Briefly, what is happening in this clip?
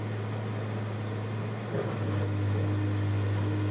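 Case backhoe loader's diesel engine running steadily at a loud level, with a deep hum.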